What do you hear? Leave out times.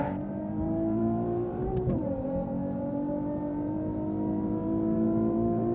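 A Nissan VQ-series V6 accelerating hard, heard from inside the car's cabin during a roll race.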